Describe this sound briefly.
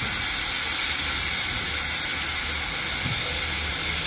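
Narrow-gauge steam locomotive hissing steam.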